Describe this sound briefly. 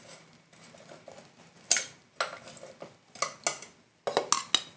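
Metal tongs clinking and scraping against the inside of a metal pressure cooker as pieces of boiled mutton are lifted out of the broth: a dozen or so irregular sharp clinks.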